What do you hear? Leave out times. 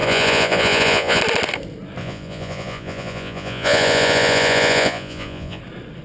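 Airsoft rifles firing rapid full-auto bursts, four of them.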